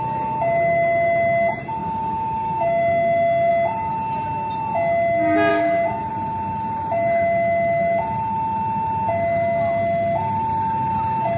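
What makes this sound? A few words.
level crossing alarm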